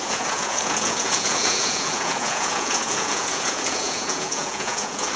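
Rubber-band-powered propeller car running on a tether: the wound-up propeller whirring steadily as the car rolls around on a vinyl floor.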